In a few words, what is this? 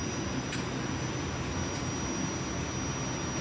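light rail train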